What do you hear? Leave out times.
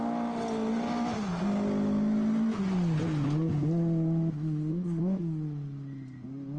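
Rally cars passing one after another on a gravel stage, their engines revving hard, rising and falling in pitch through gear changes and lifts. The sound drops away briefly between cars.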